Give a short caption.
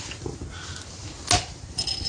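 Hands handling a bottle and small objects.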